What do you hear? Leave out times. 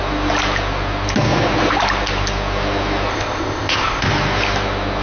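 Milk splashing and sloshing in a stainless steel vat as it is stirred and scooped with a steel paddle, several separate splashes over a steady low hum.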